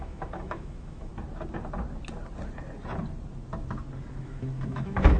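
Clicks and knocks of the Samsung dryer's plastic and sheet-metal panels and wiring being handled during reassembly, with one louder thump about five seconds in as a panel is pushed into place.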